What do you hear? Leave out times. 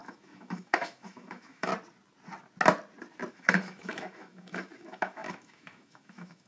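A cat batting a ball and scrabbling around inside a plastic jack-o'-lantern pail: irregular knocks, taps and scratches on the plastic.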